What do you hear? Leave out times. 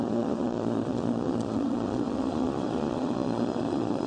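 JR 185 series electric train accelerating away from the platform.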